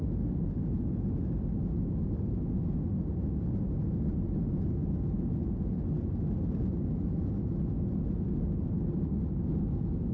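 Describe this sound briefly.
Steady, unchanging drone of a Boeing 737-800's CFM56 jet engines and airflow heard inside the passenger cabin, a deep rumble with a faint steady hum in it.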